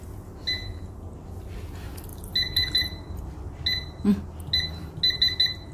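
Ariete air fryer's touch control panel beeping at each button press as the time and temperature are set: a dozen or so short high beeps, some single and some in quick runs of three or four.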